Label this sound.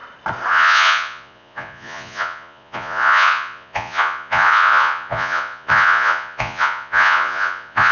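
plastering trowel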